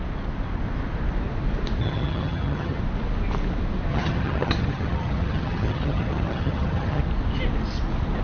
Soundscapes > Nature
Cardiff - Walking From Stone Circle To Otter Statue, Bute Park
City, fieldrecording, Cardiff, Citycentre, urban